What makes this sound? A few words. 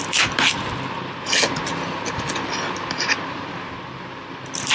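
keyboard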